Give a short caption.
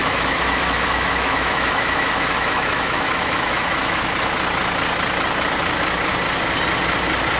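Hino diesel engine of a coach idling steadily, heard at the rear by the exhaust outlet.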